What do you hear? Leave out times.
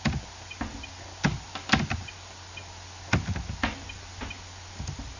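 Computer keyboard typing: irregular single keystroke clicks, coming closer together in the later part, over a steady low hum.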